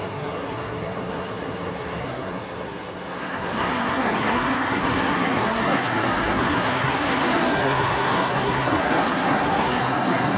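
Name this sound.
bus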